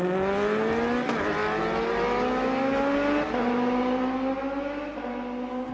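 Sport motorcycle engine accelerating hard through the gears: the note climbs, drops at each upshift (about a second in, midway and near the end), then fades away.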